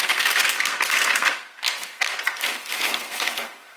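Dry pastry-cream powder being shaken out of a paper sachet into a mixing bowl: a dense, rapid crackle of sachet paper and falling powder. It comes in two spells with a short break between them, and the second tails off near the end.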